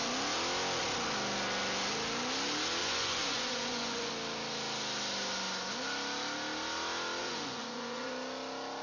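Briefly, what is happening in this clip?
Dodge Challengers launching hard one after another. The engine pitch climbs and falls back at each gear change, several times in quick succession, with a hiss of spinning tires at each launch.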